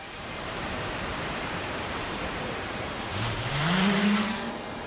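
A motor's pitch rises steadily about three seconds in, then levels off, over a steady rushing noise.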